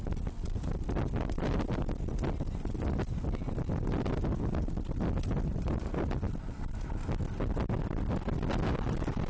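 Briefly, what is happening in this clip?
Loud, steady wind buffeting on the microphone mixed with the rumble of a towed bicycle trailer rolling along pavement, with many small rattles and knocks from the trailer frame.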